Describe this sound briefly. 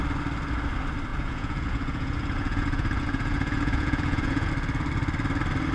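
Quad bike engine running at a steady road speed.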